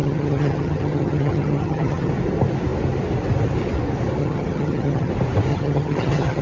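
R142 subway car running at speed through a tunnel: a steady, loud rumble of wheels on rail, with a few faint clicks.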